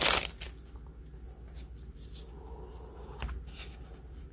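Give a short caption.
Clear plastic wrapper on a stack of trading cards being torn open and crinkled.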